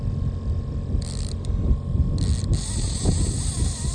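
Shimano line-counter trolling reel paying out line, buzzing in spurts, over a steady low rumble of wind and boat noise.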